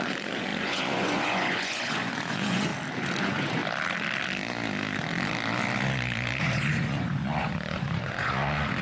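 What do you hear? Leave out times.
Racing quad bike engines revving hard, rising and falling in pitch as the riders accelerate and back off over the jumps of a dirt motocross track.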